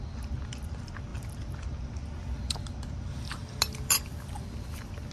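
A metal spoon in a ceramic bowl of food, with two short sharp clinks a little under three and a half seconds in and faint small ticks between, over a low steady rumble.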